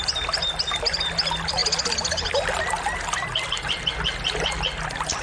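Small songbirds singing: a run of short, high, sharp chirps, a quick high trill about one and a half seconds in, then another run of about eight evenly spaced chirps, over a steady rush of flowing water.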